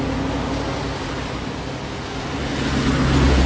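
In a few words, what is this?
car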